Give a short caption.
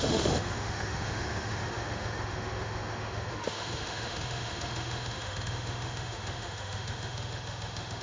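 Ford 3400 tractor's three-cylinder engine idling steadily.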